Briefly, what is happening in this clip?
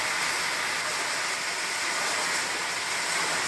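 Union Pacific 844, a 4-8-4 Northern steam locomotive, standing with steam hissing steadily from beneath it.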